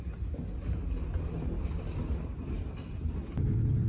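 Low, rattling rumble in an airport jet bridge during boarding. A little over three seconds in it cuts suddenly to the louder, steady low drone of an airliner cabin in flight.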